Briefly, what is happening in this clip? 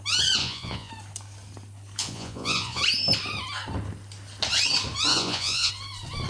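Dog's squeaky toy squeaked again and again as dogs chew it: short high-pitched squeaks in quick runs with brief pauses between.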